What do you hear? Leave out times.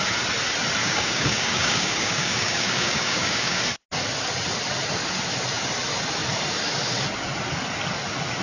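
Steady hiss of background noise.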